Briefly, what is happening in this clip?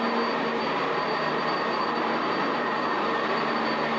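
Sanitaire SC679J commercial upright vacuum cleaner running steadily as it is pushed across carpet, its motor and brush roll giving a dense rushing noise with a thin high whine on top.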